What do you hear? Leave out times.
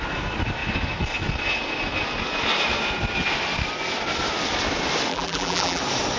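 Airbus A330 jetliner's twin turbofan engines at takeoff power as it lifts off and climbs away: a steady, loud roar with a rumbling low end and a whine that wavers up and down in pitch.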